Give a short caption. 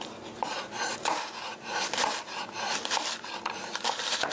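Chef's knife dicing a yellow onion on a wooden cutting board.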